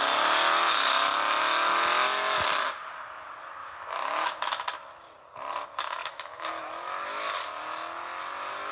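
Audi RS6 Avant's twin-turbo V8 accelerating hard, its engine note climbing and dropping back at each upshift. About two and a half seconds in it falls to a quieter note that keeps rising through the gears, with a few sharp crackles, as the car pulls away.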